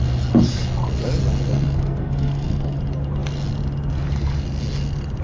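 Daiwa Revelry 2500 spinning reel being wound steadily, a low, even mechanical whirr from its gears as line is retrieved.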